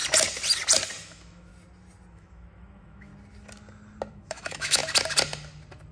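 3D-printed plastic print-in-place collapsing drill sword clicking and rattling as its blade segments are pushed and twisted down into the base. The clicks come in two bursts: a flurry at the start lasting about a second and a half, and another about four and a half seconds in.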